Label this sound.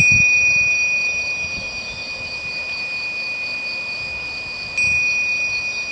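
chime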